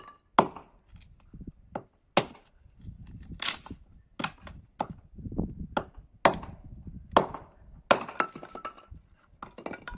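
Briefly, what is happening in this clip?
A small hatchet splits firewood on a stump chopping block: about a dozen sharp chops and cracks, irregularly spaced, as the wood is split into thin sticks.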